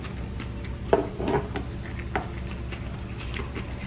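Close-miked chewing of a cheese-covered tater tot, with small wet mouth clicks. A few louder mouth smacks come between about one and two and a half seconds in.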